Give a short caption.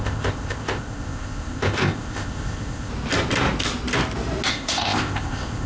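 Old manual typewriter being typed on: uneven runs of key clacks with a few louder strikes, over a steady low hum.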